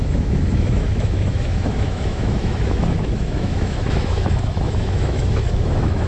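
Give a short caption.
BMW R1200GS boxer-twin motorcycle engine running steadily under way on a gravel track.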